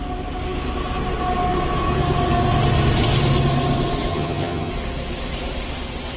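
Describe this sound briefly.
A train passing the trackside.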